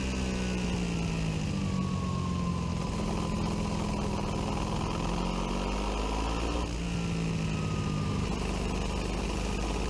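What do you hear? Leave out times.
Biland SA250 four-stroke kart engine at racing speed, heard onboard: the revs climb along the straights and fall away under braking into the corners.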